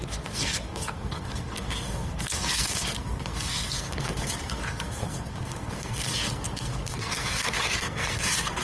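Paper sticker sheets rustling and crackling as they are handled and slid into the sleeves of a small photo album, with irregular light clicks and one sharper crackle a little under two and a half seconds in.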